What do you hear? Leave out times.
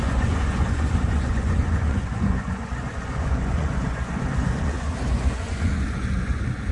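Yamaha outboard motor running steadily at trolling speed, with wind rumbling on the microphone and water washing past the boat.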